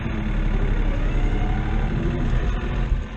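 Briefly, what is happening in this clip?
New Holland tractor's diesel engine running, heard from inside the cab, with a whine over it that rises and falls in pitch.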